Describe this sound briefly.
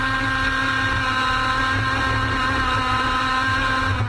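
Onboard sound of a racing kart's engine under power, its pitch climbing slowly along the straights and dropping sharply as the kart slows for corners.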